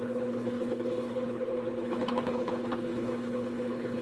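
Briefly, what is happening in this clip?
Drill press motor running steadily with an even hum, while a 1/8 inch bit drills into a small piece of wood stock.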